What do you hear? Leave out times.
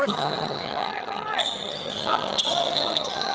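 Game sounds of basketball in a large gymnasium: a ball bouncing repeatedly on the court, with players and spectators calling out and an echo of the hall.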